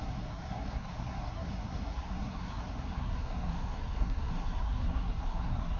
Saint-Pierre-du-Vauvray, France - Boat
A boat is passing by on the Seine river. It's the Excellence Royal, a tourist boat coming from Basel.